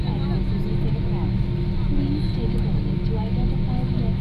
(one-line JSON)
{"title": "Gimhae International Airport, Busan - In the cabin", "date": "2014-12-22 10:56:00", "description": "In the cabin, Takeoff", "latitude": "35.17", "longitude": "128.95", "altitude": "4", "timezone": "Asia/Seoul"}